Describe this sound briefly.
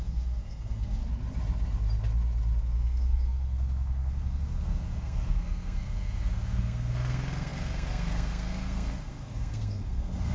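1953 International R-162's 240-cubic-inch straight-six gasoline engine pulling under load, heard from inside the cab, its pitch climbing as the truck accelerates.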